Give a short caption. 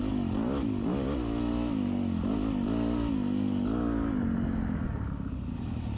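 Dirt bike engine being ridden on a narrow trail.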